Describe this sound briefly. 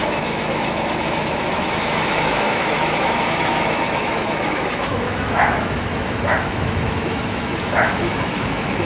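Steady running of a Škoda Favorit's engine as the car creeps along a narrow street.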